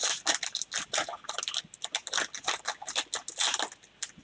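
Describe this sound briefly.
A few light clicks.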